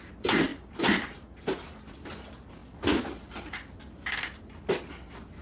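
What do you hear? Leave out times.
Suzuki DR-Z125's 125 cc four-stroke single being kick-started after a rebuild with a new cylinder, piston and rings: a run of sharp knocks from the kick-start.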